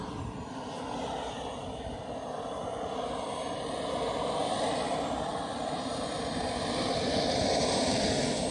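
JetCat 180 turbine of a large radio-controlled L-39 model jet running, a steady jet rush that grows louder to a peak about seven and a half seconds in, then eases slightly.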